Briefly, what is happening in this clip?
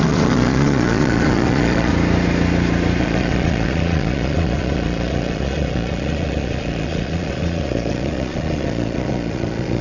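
Pickup truck engine running as the truck drives past.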